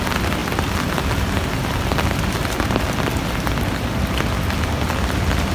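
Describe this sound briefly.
Steady rain falling on a wet street, with many small raindrop ticks scattered through it.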